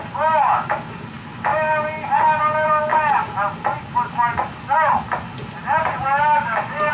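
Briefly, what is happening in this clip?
An 1878 Bergmann exhibition tinfoil phonograph plays back a man's voice from the tinfoil through its horn. The speech comes out thin and tinny, with no low tones.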